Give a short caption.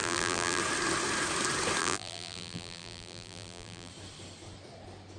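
Electric stand mixer running, its flat beater creaming butter and sugar in a steel bowl.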